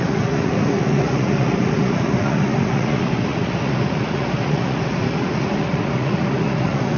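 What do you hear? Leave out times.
Large diesel generator engines of a power plant running steadily, a continuous drone with a low hum, heard from the control room through its window.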